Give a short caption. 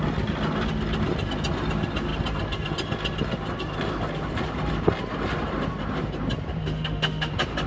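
Steam traction engine working, a continuous dense mechanical clatter.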